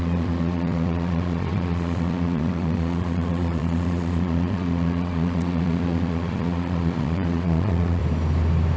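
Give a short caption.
2001 Gillig Phantom transit bus with a Cummins ISM diesel and Allison B400R automatic transmission, heard on board pulling away under power.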